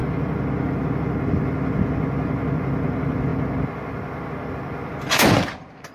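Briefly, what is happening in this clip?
Akıncı (ACV-15) armoured combat vehicle's engine idling steadily.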